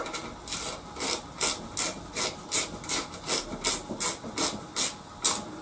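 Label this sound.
scraping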